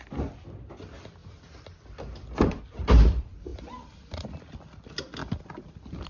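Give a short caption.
Bumps and knocks from a car door and someone climbing into a car.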